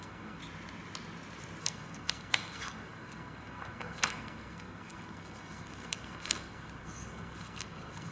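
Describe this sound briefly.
A handful of light, sharp clicks and taps from hands pressing and handling modelling dough on a hard tiled floor.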